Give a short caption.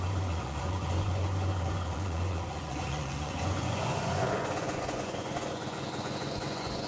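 Car engine starting suddenly and running at a steady, deep idle.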